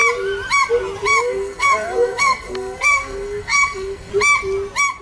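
A regular series of short, pitched animal calls, about two a second, over a lower repeated hooting note. The calls stop abruptly near the end.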